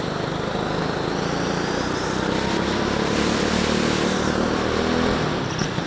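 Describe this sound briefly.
Go-kart engine running hard from onboard, its revs rising and falling through the corners.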